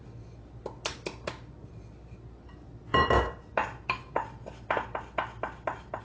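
Measuring cup of flour being tapped and knocked over a glass mixing bowl to empty it: a few light clinks, then a loud knock about two and a half seconds in, followed by a steady run of lighter taps, about three a second.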